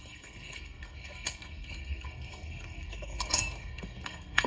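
Vedette chiming clock movement having its chime mainspring wound with a crank key: scattered metallic clicks from the winding ratchet and the key, with a louder cluster of clicks about three and a half seconds in.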